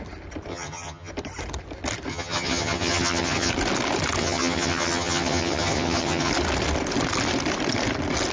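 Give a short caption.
Powered wheelchair running across a rough lawn, a steady motor whir with wheel rumble.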